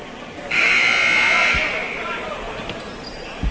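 Gymnasium scoreboard horn sounding one buzz of about a second, signalling the end of a timeout, over crowd chatter in a gym. A dull thump comes near the end.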